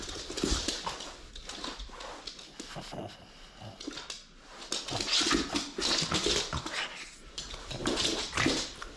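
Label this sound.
dog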